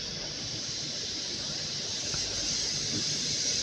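Steady high-pitched hiss, growing a little louder in the second half.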